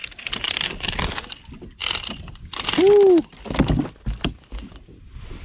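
A hooked speckled trout being fought to the kayak: the fish splashing at the surface while the spinning rod and reel are worked, with scattered clicks and knocks from handling. Just past the middle comes a loud brief rush of noise with a short tone that rises and falls.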